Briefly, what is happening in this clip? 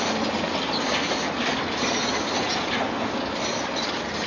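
Bicycle rolling along a paved path: a steady rush of tyre and air noise with continual light rattling and clicking from the bike.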